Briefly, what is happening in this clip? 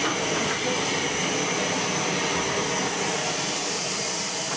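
Unrebuilt Bulleid Battle of Britain class three-cylinder steam locomotive 34070 Manston working past.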